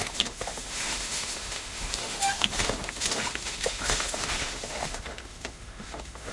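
Leaves and brush rustling and swishing against a mountain bike and its action camera as it pushes along a narrow, overgrown dirt trail, with many small clicks and crunches from the tyres on dirt and stones. The rustling is busiest early and eases near the end as the trail opens up.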